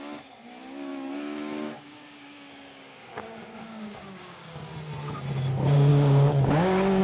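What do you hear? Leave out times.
Rally cars at full speed on a tarmac stage, engines revving hard and rising and falling in pitch through gear changes and lifts off the throttle. Several separate passes by different cars, each breaking off suddenly, with a quieter stretch late on.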